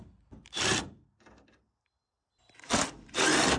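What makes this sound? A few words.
cordless driver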